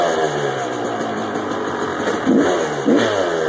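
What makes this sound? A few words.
motorcycle engine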